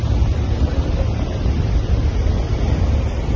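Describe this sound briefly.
Steady low rumble of wind buffeting the microphone over vehicle road noise while driving.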